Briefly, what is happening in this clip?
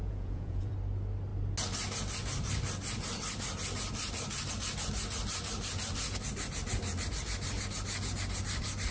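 Wood being sanded.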